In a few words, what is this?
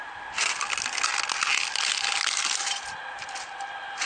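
plastic crushing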